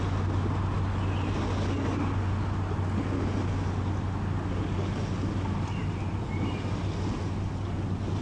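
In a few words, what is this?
background noise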